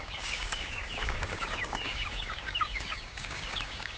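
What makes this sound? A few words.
chickens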